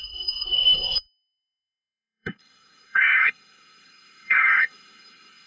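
Emergency Alert System end-of-message data tones: three identical short buzzy bursts, each about a third of a second long and a little over a second apart, marking the close of the test alert. Before them, a steady high tone stops about half a second in.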